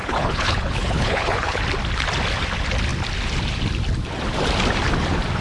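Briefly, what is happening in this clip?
Wind buffeting the microphone over choppy open water, with a steady low rumble, while waves slap against the kayak and the paddle blades splash in and out of the water.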